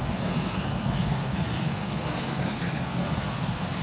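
Steady high-pitched insect chorus, a continuous drone without a break, over a low steady rumble.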